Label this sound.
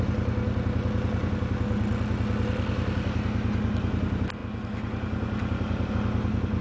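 ATV engine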